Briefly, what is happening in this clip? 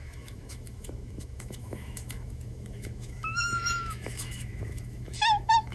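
Cats meowing repeatedly for food: about eight short, high-pitched meows, some in quick pairs, over a steady low hum.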